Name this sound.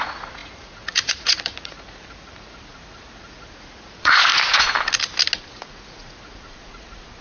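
rifle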